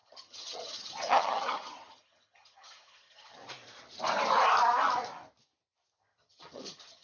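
A small dog making two rough, noisy sounds: a shorter one about half a second in and a louder, longer one around three and a half to four and a half seconds in.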